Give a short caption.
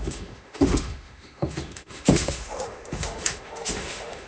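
Someone walking in through a door: irregular footsteps and knocks on the floor.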